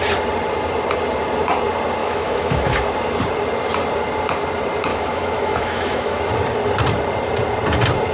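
Scattered light plastic clicks and taps from a stylus on the touchscreen of an EXFO FTB-200 OTDR and from hands working fiber connectors on a patch panel, over a steady background hum.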